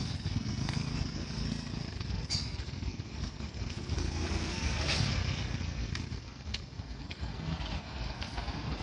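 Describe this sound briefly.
Street traffic: motorcycle engines running and passing, with a steady low rumble and scattered clicks and knocks.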